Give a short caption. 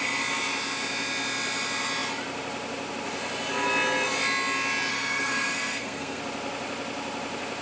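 Stationary belt sander running, with a steel knife blade ground against the belt in three passes.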